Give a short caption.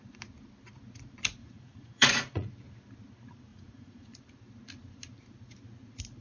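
Scattered small clicks, taps and scrapes of a Huawei Nova 5T smartphone's parts and a pry tool being handled during disassembly.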